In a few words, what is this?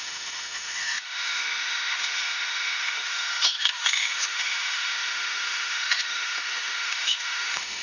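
welder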